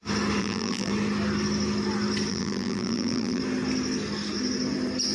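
Outdoor roadside ambience: steady, pulsing insect chirring over a low continuous hum, with three sharp clicks near the end.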